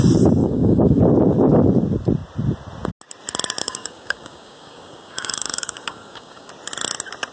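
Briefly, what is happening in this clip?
A low rumble.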